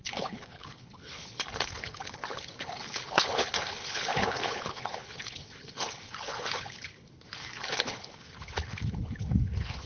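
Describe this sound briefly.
Water splashing and sloshing in quick irregular bursts, with trickling between them.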